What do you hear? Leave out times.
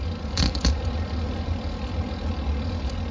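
Wind buffeting a phone's microphone while cycling: a steady low rumble.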